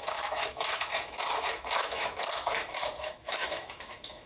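Hand ratchet clicking as it slowly backs out a transmission oil-pan bolt, a few uneven clicks a second.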